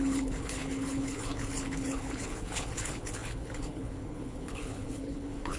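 Metal spoon stirring thick gravy in a stainless steel pan, with repeated light clinks and scrapes against the pan that thin out in the second half, over a faint steady hum.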